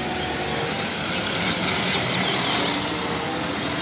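Hino tank truck driving along a road: its diesel engine running steadily over an even wash of road noise.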